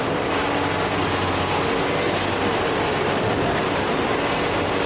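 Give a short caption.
Komatsu PC490 heavy-duty excavator's diesel engine running steadily under load, with the dense grinding and crunching of demolition debris and a few faint knocks.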